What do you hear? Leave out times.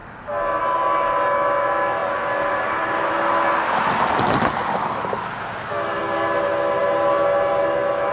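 Nathan K5H five-chime air horn on an approaching freight locomotive, sounding a chord in two long blasts, one short and one long: the standard grade-crossing signal.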